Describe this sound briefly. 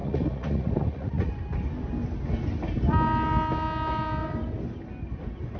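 Express passenger train running through a station yard, its wheels rumbling and clattering over the tracks.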